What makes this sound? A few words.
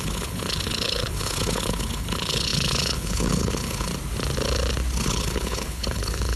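cat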